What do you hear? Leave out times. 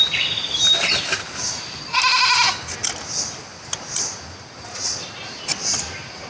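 Chickens calling in the background, with a rooster crowing.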